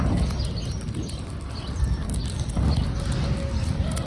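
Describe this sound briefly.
Dry grass burning, with a low rushing sound and a few isolated sharp crackles.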